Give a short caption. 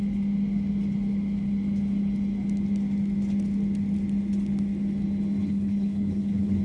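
Cabin noise of a Boeing 737-800 airliner taxiing: a steady engine and air-conditioning hum.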